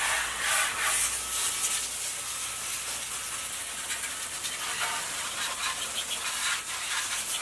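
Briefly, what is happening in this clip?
Water jetting from a hand-held hose spray wand onto a scooter's engine and bodywork, rinsing off cleaner. It makes a steady hiss of spray that swells louder and splashier in several stretches as the jet hits the engine and panels.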